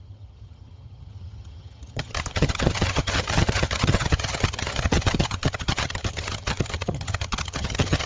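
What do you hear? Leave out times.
Ground fountain fireworks: a faint hiss of spraying sparks.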